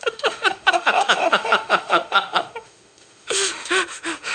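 Young men laughing hard in rapid pulses of "ha" for about three seconds, breaking off briefly, then a breathy, gasping laugh near the end.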